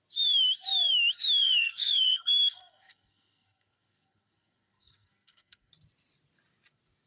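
A person whistling loudly close by: five short shrill whistles in quick succession, each falling in pitch, then it stops about two and a half seconds in. These are a pigeon flier's whistles to his flock in the air.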